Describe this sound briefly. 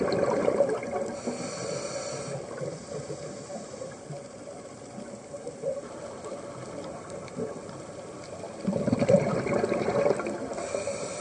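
Scuba diver breathing through a regulator underwater.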